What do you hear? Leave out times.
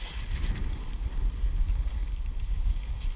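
Wind buffeting the microphone in a steady low rumble aboard a sailboat under sail, with water rushing and splashing along the hull.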